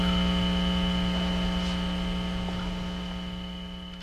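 Steady low electrical hum with a faint high whine over it, slowly fading out.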